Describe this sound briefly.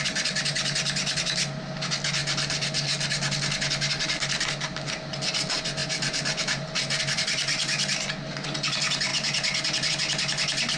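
A 3D-printed plastic robot bicep part being smoothed by hand with an abrasive.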